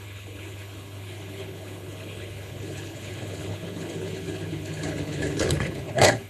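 Rubber band-powered three-wheeler with CD wheels rolling across a wood-effect floor, its rumble growing louder as it approaches, then two sharp knocks about five and a half seconds in, after which the rolling stops.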